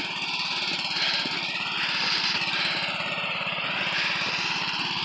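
Small engine of a modified riding lawn mower idling steadily, heard from a little way off and growing slightly louder toward the end.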